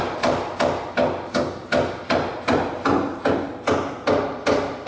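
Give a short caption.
Hand hammer striking the steel floor of a dump truck bed: one blow.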